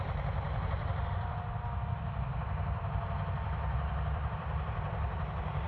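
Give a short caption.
Diesel-electric locomotives hauling a train, a steady deep engine rumble with rail noise.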